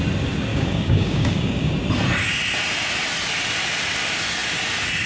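Kutrite CNC router letting out a loud, steady hiss of air as its automatic tool touch-off cycle runs. The hiss starts about two seconds in over the machine's running noise and cuts off suddenly near the end. There is a click about a second in.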